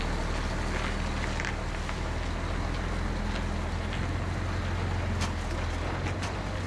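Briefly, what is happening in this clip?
Heavy articulated truck, a tractor unit pulling a container trailer, rolling slowly by with its diesel engine running at a steady low drone.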